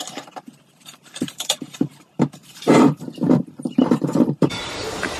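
Fruit being handled on a countertop: irregular soft thumps and rustles as oranges and apples are lifted out of a plastic mesh bag and set into a wire fruit bowl, the loudest thump about three seconds in. A faint steady hiss sets in near the end.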